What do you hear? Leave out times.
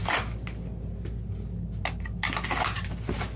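Repeated draws and reholsters of a pistol with a mounted weapon light from a kydex light-bearing appendix holster.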